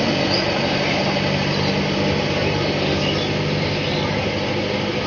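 Kubota tractor's diesel engine running steadily at an even speed.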